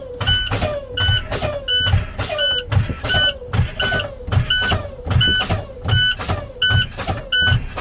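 Truck air brakes being fanned: the service brake pedal is pumped a little more than once a second, and each stroke lets out a burst of air from the brake system. The low-air warning buzzer beeps over and over. This is the air pressure being drained to simulate a rapid air loss, to test that the spring brake valves pop.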